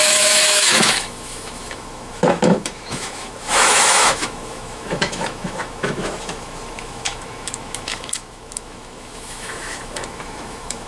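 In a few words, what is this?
electric screwdriver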